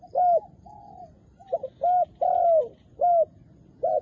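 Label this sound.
dove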